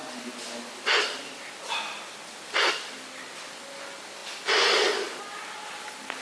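A man breathing out sharply on each rep of dumbbell goblet squats: three short, forceful breaths a couple of seconds apart, the third one longer. There is a faint click about six seconds in.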